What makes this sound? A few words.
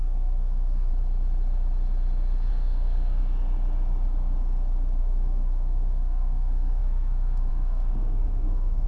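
car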